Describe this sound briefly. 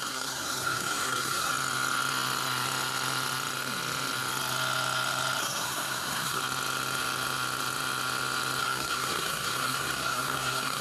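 Small glow-fuel (nitro) engine of a VRX-2 RC buggy idling steadily with the car standing still.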